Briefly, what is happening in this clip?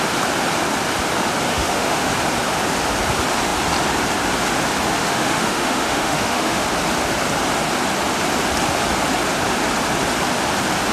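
River water rushing steadily over shallow rapids.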